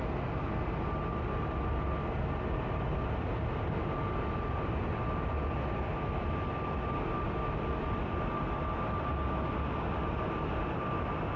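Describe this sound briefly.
Jet airliner engines running, a steady rushing noise with several constant whining tones.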